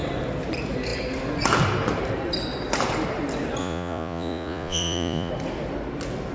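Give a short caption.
Badminton doubles rally: a string of sharp racket hits on the shuttlecock, irregularly spaced, mixed with short squeaks of court shoes on the wooden gym floor, in a large gym hall.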